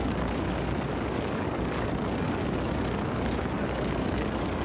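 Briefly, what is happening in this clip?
Loud, steady rushing noise from a smartphone spinning in a lathe chuck at 1800 rpm.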